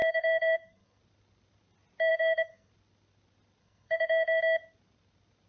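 Morse code practice oscillator's built-in tutor sending random call signs at speed: a steady beep keyed in quick dots and dashes through its small speaker. It comes in short groups about a second and a half apart, three full groups and the start of a fourth near the end.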